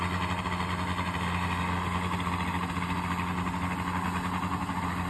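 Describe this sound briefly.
Yanmar rice combine harvester running steadily as it cuts and threshes, its diesel engine giving a constant deep hum over the machinery's noise.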